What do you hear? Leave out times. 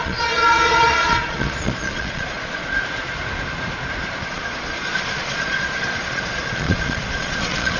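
ALCO WDG 3A diesel locomotive approaching with its train.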